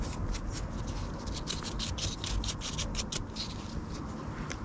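Dry leaves and twigs rustling and crackling, with a dense run of sharp crackles through the middle.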